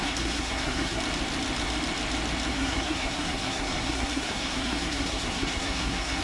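Engine idling steadily, with the even hiss of a handheld butane torch close by.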